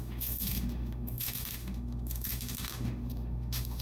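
Papery tomatillo husks crackling and crinkling in irregular short crackles as they are peeled off the fruit by hand.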